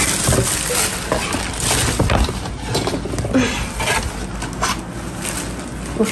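Handling noises of a gift being unboxed: rustling and light knocks of a cardboard box and the wrapped item, with one sharp knock about two seconds in.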